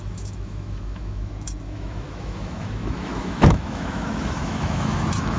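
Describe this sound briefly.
Low steady hum inside a car with a few small clicks and rattles.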